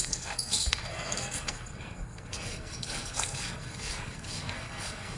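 Film soundtrack: irregular small clicks, knocks and rattles over a low steady rumble.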